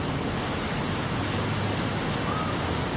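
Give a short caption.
Steady rain falling, an even hiss of rain without a break.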